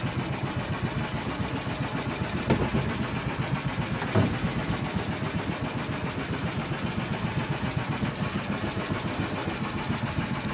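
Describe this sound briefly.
Small gasoline inboard engine of an outrigger fishing boat running steadily with an even, rapid firing beat.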